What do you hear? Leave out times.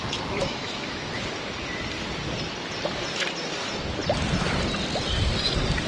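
Outdoor lakeside sound: small birds chirping, with light splashing and sloshing of water as a hooked trout is drawn into a landing net.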